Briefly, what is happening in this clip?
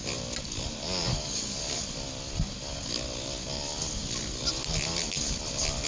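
Yamaha TT-R dirt bike's single-cylinder four-stroke engine running on the trail, its pitch rising and falling with the throttle.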